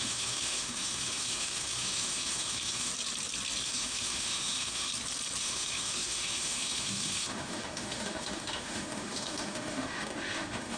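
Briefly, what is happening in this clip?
Water running from a tap into a sink.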